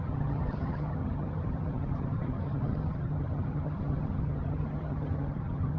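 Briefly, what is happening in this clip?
Outdoor city street ambience: a steady low rumble of traffic.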